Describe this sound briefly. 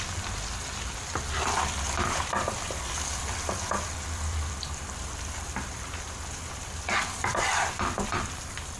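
A wooden spatula scrapes and knocks against a frying pan in short clusters as cooked prawns in tomato sauce are lifted out. Under it.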